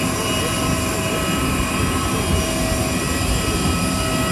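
Steady jet whine and rush of aircraft on an airport apron: several steady high tones over an even roar of noise.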